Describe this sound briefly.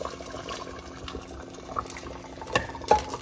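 Boiled beef and its broth poured from a saucepan into a pot of peanut stew: liquid pouring and splashing.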